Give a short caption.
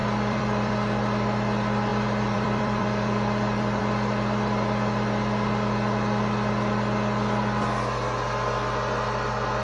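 A steady machine hum made of several fixed tones.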